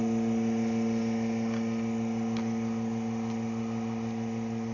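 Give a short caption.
Vacuum pump for a vacuum clamping jig switching on and running with a steady electric hum, drawing vacuum to hold the workpiece. A few light knocks of the plywood pieces being handled.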